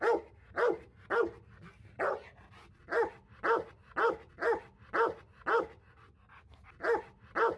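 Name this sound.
dog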